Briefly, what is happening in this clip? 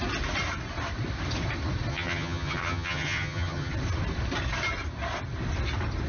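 Cab noise of a moving steam locomotive: a steady heavy rumble with frequent irregular clanks and knocks throughout.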